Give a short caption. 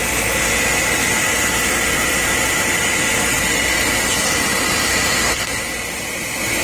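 Combustion-air inducer fan of a two-stage natural gas rooftop furnace running steadily with a whine, pre-purging before the igniter sparks.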